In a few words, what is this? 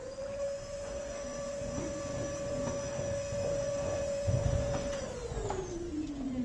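electric motor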